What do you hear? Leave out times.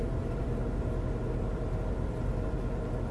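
A distant engine droning steadily over a low rumble.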